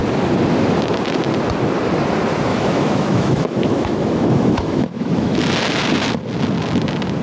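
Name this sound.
fireworks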